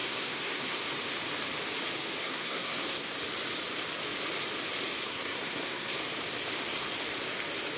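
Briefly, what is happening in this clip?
Shallow water rushing steadily over a stone water gate.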